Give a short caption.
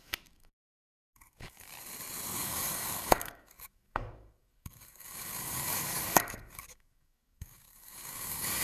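Packed sand being cut: many short, quick scraping cuts as a shaped cutter is pressed into a sand dome. After a short gap, about four longer, louder hissing strokes follow as a thin blade slices down through a block of sand.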